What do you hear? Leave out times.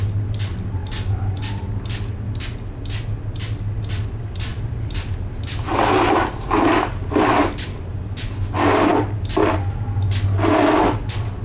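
Hand trigger spray bottle squeezed over and over, each pull giving a short hiss of spray onto a plastic hard hat.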